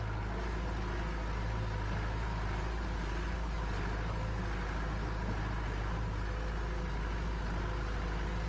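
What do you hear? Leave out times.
Off-road jeep's engine running with a heavy, steady low rumble as the jeep drives along a rough forest track, the engine note rising and falling a little from moment to moment.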